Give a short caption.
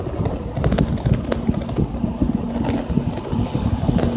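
A box truck overtaking close by.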